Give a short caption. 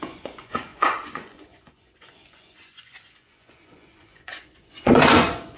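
Plywood pieces knocking lightly against each other and the sled's fence as they are handled.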